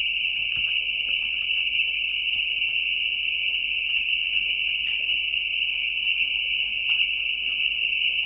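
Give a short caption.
A steady high-pitched hiss runs throughout, with faint scattered clicks of computer keyboard typing and mouse clicks.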